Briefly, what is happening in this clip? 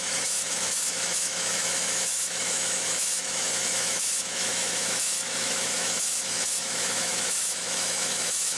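Tractor engine running steadily.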